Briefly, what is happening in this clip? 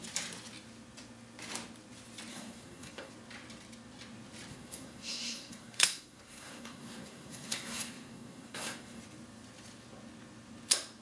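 Scissors snipping leaves and stems off vivarium plants.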